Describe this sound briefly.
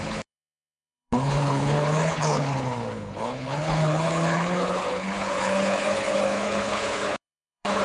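A classic Lada saloon's four-cylinder engine is revved hard, its pitch climbing, falling and climbing again as the throttle opens and closes.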